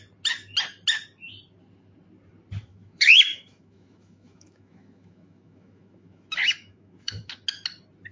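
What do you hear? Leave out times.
Cockatiel singing.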